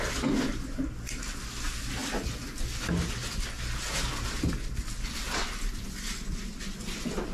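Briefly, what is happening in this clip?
Scattered clicks and knocks of glass figurines and pottery being handled, picked up and set back down on a table.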